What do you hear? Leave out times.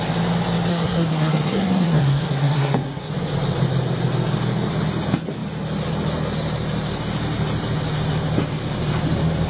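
Heavy truck engine running steadily with a deep, even hum.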